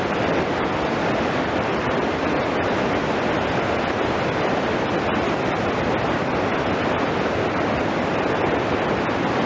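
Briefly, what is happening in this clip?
Small river waterfall pouring over rock: a steady, loud rush of falling water.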